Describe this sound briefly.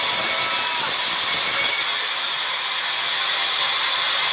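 Sawmill band saw blade ripping through a plank: a steady, high-pitched hiss of the blade cutting wood.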